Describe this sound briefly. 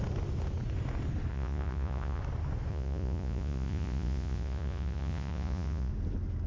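Sea-Doo RXT-X personal watercraft running across the water, its supercharged three-cylinder Rotax engine a steady low drone under wind buffeting the microphone and water rushing past the hull.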